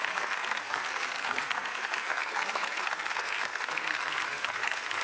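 Studio audience applauding: a long, steady round of dense clapping.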